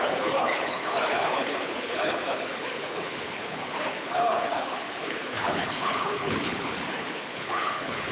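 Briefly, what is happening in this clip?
Dodgeball play echoing in a large sports hall: rubber balls bouncing and smacking on the wooden floor, with players calling out.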